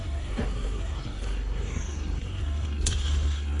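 An engine idling, heard as a steady low rumble with a fast regular beat. A sharp click comes about three seconds in.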